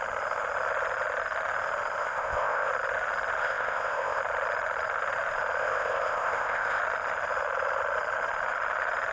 CILAOS 3 MARES - 20190119 11h25 CILAOS 3-mares
Réunion, 19 January 2019, ~23:00